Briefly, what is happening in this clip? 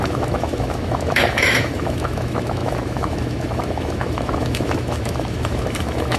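Pot of pinto beans in broth boiling hard, a steady bubbling crackle.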